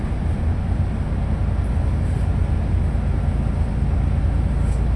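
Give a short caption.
Steady low rumble of engine and road noise inside a large vehicle cruising at expressway speed, with a few faint light rattles.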